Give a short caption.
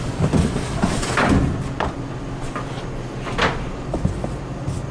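Dough being worked by hand on a floured stainless-steel worktable, with irregular knocks and thuds.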